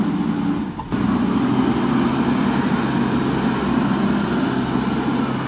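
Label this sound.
backhoe loader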